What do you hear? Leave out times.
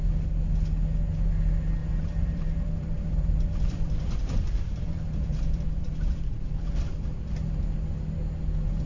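Moving bus heard from inside the cabin: a steady low engine and road rumble, with a few brief knocks and rattles.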